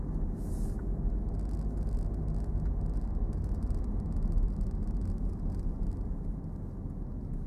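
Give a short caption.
Car interior noise while driving on a wet road: a steady low engine and tyre rumble.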